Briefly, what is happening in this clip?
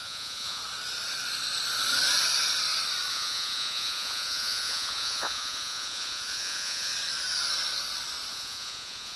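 F2 RC micro quadcopter's motors and propellers spinning up and carrying it off the ground: a buzzing whine whose pitch wavers up and down with the throttle, over a steady high hiss.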